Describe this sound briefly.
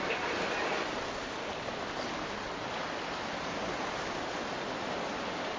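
Rough-sea waves and surf, a steady rush of water noise.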